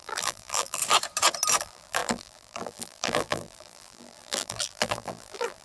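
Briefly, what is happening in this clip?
Pieces of burning charcoal clinking and scraping as they are shifted in an irori hearth and heaped onto a Dutch oven's lid to cook from the top. There is an irregular run of sharp clinks.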